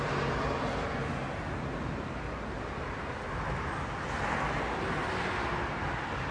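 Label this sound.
car engine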